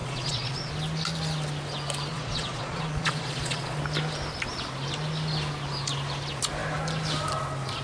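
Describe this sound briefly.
Crisp bites and chewing of raw green mango, heard as scattered sharp clicks, over a steady low hum and bird chirps.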